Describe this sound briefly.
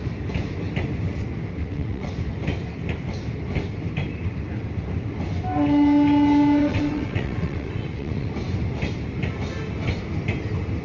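A passenger train rolls past close by, its wheels clicking over the rail joints in a steady clickety-clack over the running rumble.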